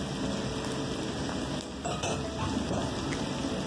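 Minced-beef filling sizzling softly in a nonstick frying pan as a spatula stirs it, with a few light knocks and scrapes of utensil on the pan between about two and three seconds in.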